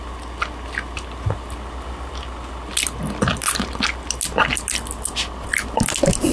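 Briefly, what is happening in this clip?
Close-miked chewing and mouth sounds of a person eating rice.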